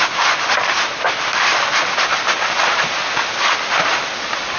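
Ripstop nylon of a Big Agnes Little Red kids' sleeping bag rustling as its sleeve is pulled up over a self-inflating sleeping pad, in a run of short, irregular scrapes.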